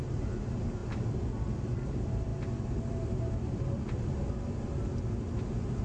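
Steady low rumble of a moving car heard inside the cabin: road and engine noise, with a few faint clicks.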